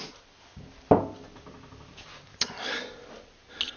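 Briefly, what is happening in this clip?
Workshop handling noises: a heavy cast-iron bench plane, a Juuma No. 6, is set down on a cloth on a wooden workbench and tools are picked up, giving three separate knocks with rubbing between them.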